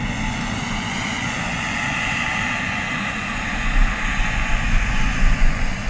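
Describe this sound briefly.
Distant combine harvester running while harvesting corn: a steady drone with a high whine.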